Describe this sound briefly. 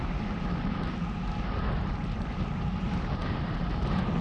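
Continuous wind buffeting on the microphone of a moving bike's camera, mixed with road noise, with two faint steady whining tones underneath.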